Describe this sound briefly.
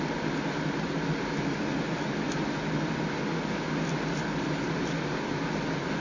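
Steady low hum with a faint hiss, with a few faint ticks, the even background noise of a small room.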